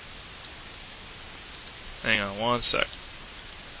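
A few faint, sharp computer mouse clicks: one near the start, a quick group of three a little before the middle, and two more near the end.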